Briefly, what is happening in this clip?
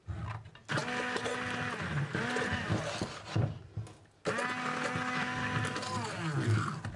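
Hand-held immersion blender whirring as it purées a creamy sauce in a frying pan.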